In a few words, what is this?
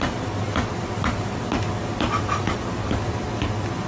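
clicks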